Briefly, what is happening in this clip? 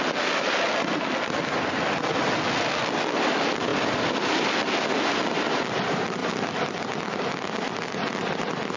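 Aerial fireworks display going off in a dense, unbroken barrage of bangs and crackle.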